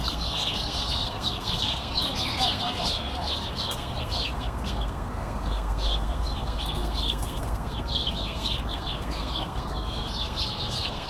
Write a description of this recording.
Birds and local traffic recorded with onboard Zoom H4n microphones